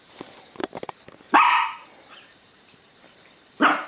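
A dog barks twice: one short loud bark about one and a half seconds in and another near the end, after a few light taps on the tiled floor.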